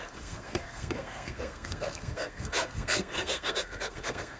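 Fingers mixing rice with sisnu (stinging-nettle) curry on a metal plate: a run of short, wet squelching clicks, busiest in the second half.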